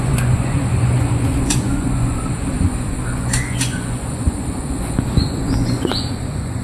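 Oriental magpie-robin giving a few short, sharp calls, with scattered clicks over a steady low hum. A single sharp click a little after five and a half seconds in is the loudest sound.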